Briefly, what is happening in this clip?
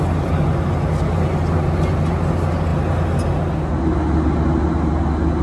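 Steady low drone of a vehicle heard from inside it.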